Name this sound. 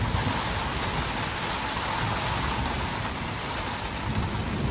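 thunderstorm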